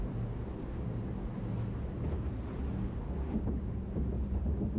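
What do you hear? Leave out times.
Log flume ride machinery carrying the boat, heard from on board.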